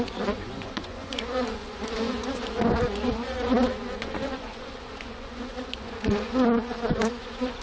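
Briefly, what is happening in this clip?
Honeybees humming steadily over an opened hive.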